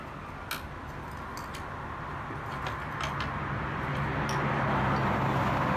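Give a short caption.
Scattered sharp metallic clicks of a tool working the bicycle seat-post saddle clamp bolt as it is tightened, coming singly or a few close together.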